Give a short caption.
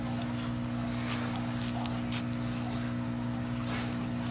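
Sauce simmering in a pan: faint, scattered small bubbling ticks over a steady low hum.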